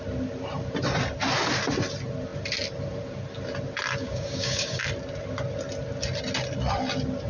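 Loose bonsai substrate poured in several short spills from a small plastic cup into a cut plastic water bottle, the grains pattering and rustling against the plastic. A faint steady hum lies underneath.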